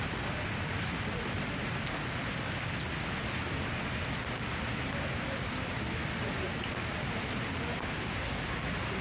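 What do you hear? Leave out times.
Heavy rain pouring steadily onto paving and foliage, with a few sharp drips hitting nearby.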